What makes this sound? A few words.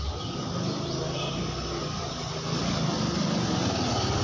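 engine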